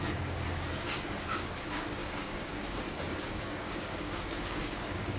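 A pet dog whining softly, begging for food it has been refused, over a steady low hum, with a few short, sharp clicks in the second half.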